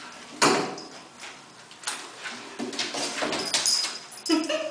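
Wobble board rocking and knocking against a concrete floor as a puppy shifts its weight on it: a series of sharp knocks, the loudest about half a second in and again near the end.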